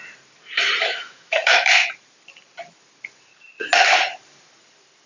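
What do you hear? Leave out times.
A toddler's short breathy huffs and grunts, a few separate bursts.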